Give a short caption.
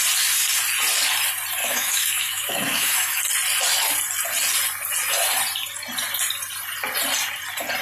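Bow-tie pasta and shrimp sizzling in a non-stick frying pan while a spatula stirs and scrapes through them in repeated strokes.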